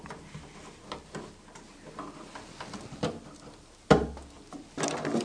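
Small plastic clicks and taps as a wired pluggable terminal connector is pushed onto a circuit board's terminal strip, with a louder knock about four seconds in and more handling noise just after.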